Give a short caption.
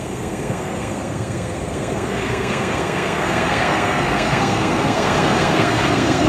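Boeing 737-900ER airliner's CFM56-7B jet engines on final approach, growing steadily louder as the plane comes nearer, with a thin high whine over the rumble.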